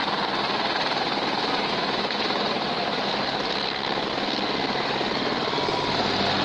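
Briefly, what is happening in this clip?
Helicopter running with its rotor turning, a loud steady rotor and engine noise.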